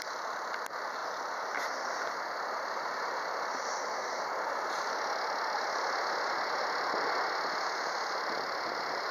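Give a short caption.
Wildland fire engine's engine running steadily at idle, a constant rushing drone.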